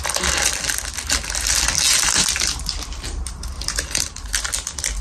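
Foil packet wrapper crinkling and crackling irregularly as it is handled and torn open by hand, with a sharper crackle about two and a half seconds in.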